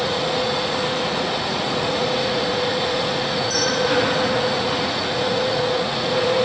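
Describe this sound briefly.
Electric drive mechanism of a moving nativity scene running.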